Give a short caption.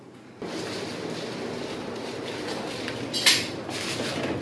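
Plastic ceiling panels being handled and fitted: a steady rustle and scrape of the panels.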